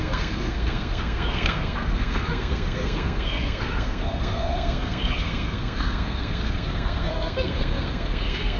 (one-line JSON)
{"title": "Chongqing Park, Banqiao Dist. - in the Park", "date": "2017-04-30 17:18:00", "description": "in the Park, sound of the birds, traffic sound, Child", "latitude": "25.00", "longitude": "121.47", "altitude": "19", "timezone": "Asia/Taipei"}